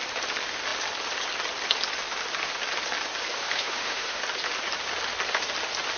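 Steady rain: an even hiss with scattered sharp drop ticks, starting just after the opening.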